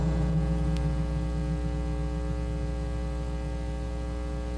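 Steady electrical mains hum picked up through the pulpit microphone's sound system, with a faint click about a second in.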